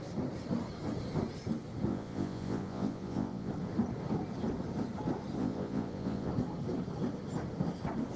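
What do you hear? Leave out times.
Carriage wheels running along the track.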